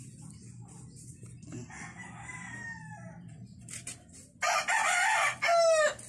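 A rooster crows loudly late on: a harsh call of about a second and a half that falls in pitch at its close. About two seconds in comes a fainter drawn-out call that also falls in pitch.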